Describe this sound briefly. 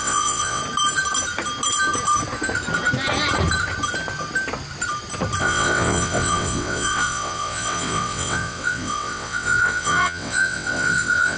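Goats bleating.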